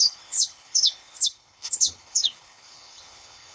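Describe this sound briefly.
Saffron finch (canário-da-terra) singing.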